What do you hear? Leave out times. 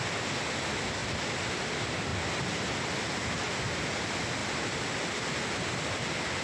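Loud, steady rush of a river in flood, fast muddy water churning.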